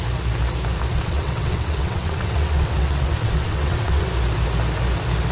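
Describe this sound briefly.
Steady low hum and rumble, with a few faint ticks over it from the pot of soup simmering on the stove.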